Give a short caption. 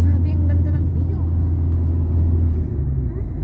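Car engine and road noise heard inside the cabin while driving.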